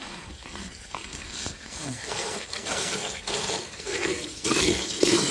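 Streams of milk squirting by hand from a cow's teats into a galvanized metal bucket that already holds frothy milk, in repeated hissing squirts that grow louder near the end.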